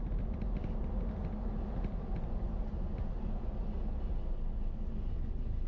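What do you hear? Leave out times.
Car interior driving noise: a steady low rumble of engine and tyres on a paved road.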